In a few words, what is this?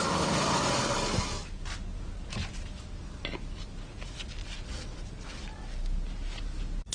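power saw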